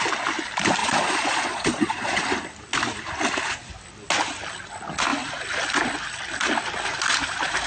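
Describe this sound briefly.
Pond water splashing as two swimmers stroke and kick through it, towing a float-lined fishing net.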